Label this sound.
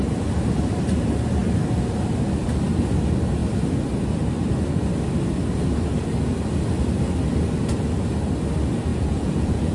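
bus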